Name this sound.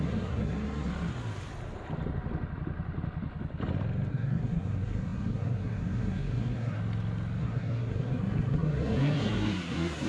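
ATV engine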